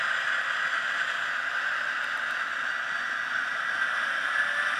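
Sound decoder in an N gauge Graham Farish Class 70 model diesel playing a recorded Class 70 engine sound through a tiny microcube speaker as the model runs. It is a steady engine drone, thin, with no bass.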